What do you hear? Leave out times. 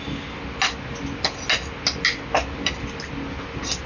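Metal spoons and forks clinking against ceramic dinner plates as people eat.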